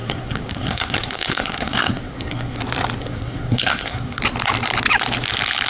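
Foil wrapper of a 2020 Topps Series 2 jumbo baseball card pack crinkling as it is handled and torn open: scattered crackles at first, then a dense stretch of crinkling from about halfway through.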